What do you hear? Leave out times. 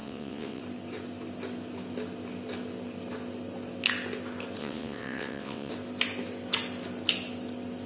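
A person eating by hand: wet chewing and sharp, irregular lip-smacking clicks while eating rice and pork, over a steady low hum.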